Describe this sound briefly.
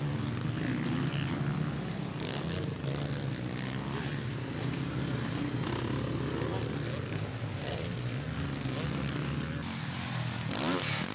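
Several motocross bikes' engines running and revving on a dirt track, the pitch rising and falling as riders work the throttle through a turn.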